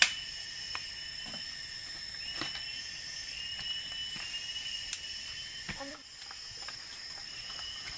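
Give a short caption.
Rainforest insect chorus.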